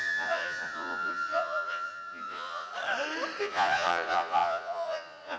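Audience laughing and chuckling, many voices overlapping. A steady high tone holds under the laughter through the first half, stepping slightly lower about half a second in.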